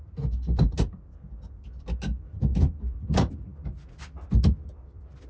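Metallic clicks and knocks of 20mm stainless steel rods and a 1605 ball screw being slid and seated into the support blocks of a steel-tube CNC axis. About half a dozen sharp taps, the loudest about three and four and a half seconds in.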